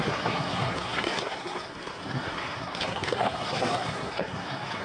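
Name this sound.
kayak paddling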